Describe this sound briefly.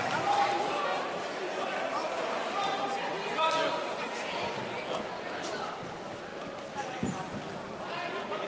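Indistinct voices and calls echoing in a large sports hall, with a few short dull thumps on the mats scattered through.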